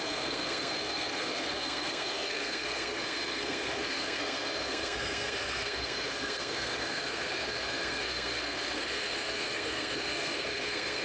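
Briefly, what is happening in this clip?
LILPARTNER 450 W electric hand mixer running, its beaters whisking in a bowl.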